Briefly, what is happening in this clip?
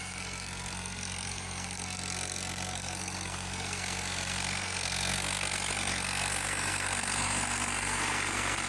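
Powertrac 434 DS Plus tractor's three-cylinder diesel engine running steadily under heavy load while it pulls a 16-disc harrow through dry soil.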